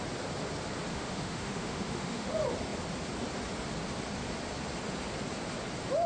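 Steady rush of creek water flowing through a rock cave. A person's short, rising-and-falling voice sounds come once about two and a half seconds in and twice, louder, near the end.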